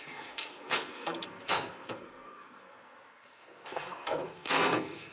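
A few scattered knocks and clicks, then a louder sharp snap near the end: a circuit breaker being switched on to power the new gas boiler.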